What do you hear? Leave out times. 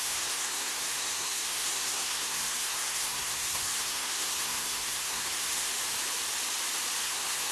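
Waterfall cascading over rocks: a steady, even rush of falling water, with the hiss strongest in the high range.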